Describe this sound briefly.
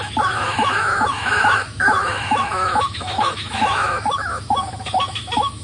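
White-breasted waterhen (ruak-ruak) lure call.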